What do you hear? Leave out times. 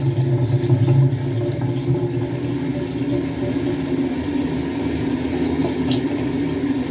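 Handheld shower sprayer running steadily, water spraying over a wet chicken and splashing into a bathtub.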